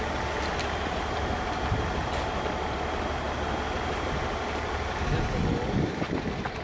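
Diesel railcar heard from the cab: a steady rumble with a faint steady whine above it.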